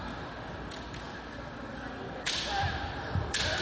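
Two sharp cracks of bamboo kendo shinai striking, about a second apart, the first about two and a half seconds in, each ringing on in the large hall.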